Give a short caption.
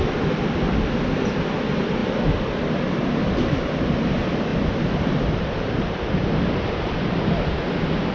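Steady wind rushing over the microphone, mixed with the wash of surf breaking on the beach below.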